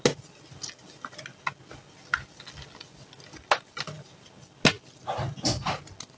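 Blocks of gym chalk crunching and crumbling as hands squeeze them in loose chalk powder: an irregular run of sharp crunches, several of them loud, with a burst of them about four and a half to five and a half seconds in.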